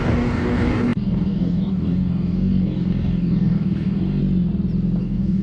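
Motorcycle riding at highway speed, engine note under heavy wind noise on the mic, cut off abruptly about half a second in. What follows is a steady low motorcycle engine idle.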